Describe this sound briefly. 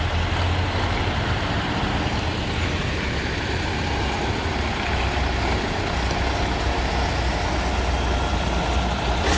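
Classic lorry diesel engines running.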